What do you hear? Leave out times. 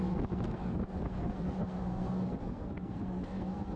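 Yamaha 90 hp outboard motor running steadily with the boat under way, a constant engine drone.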